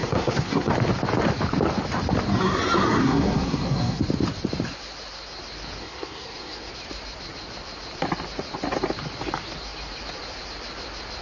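Horse hooves clip-clopping, with a horse whinnying about three seconds in. After about five seconds the hoofbeats stop, leaving quiet room tone with a few faint knocks.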